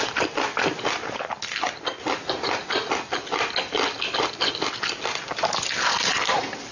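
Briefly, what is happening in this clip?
Close-miked chewing and wet mouth sounds of a person eating budae-jjigae with ramen noodles, a dense run of small smacks and clicks.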